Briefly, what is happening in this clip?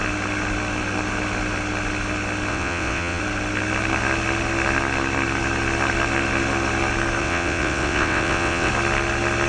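Gyrocopter's Subaru EA-81 flat-four engine driving a pusher propeller through a reduction gearbox, running at low power on the ground.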